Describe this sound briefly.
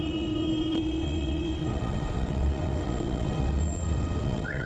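Street traffic: engines running with a steady rumble.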